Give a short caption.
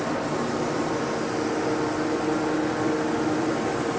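Spray booth exhaust fan running together with an Apollo Precision-5 Pro HVLP turbine: a steady rush of air over an even hum.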